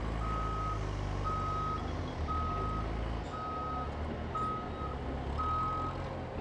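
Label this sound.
backup alarm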